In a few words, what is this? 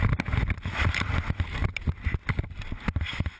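wind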